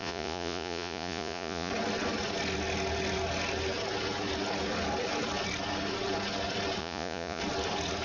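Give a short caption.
Bench drill press running steadily with a humming motor, a fine bit drilling stitching holes through a leather sheath face.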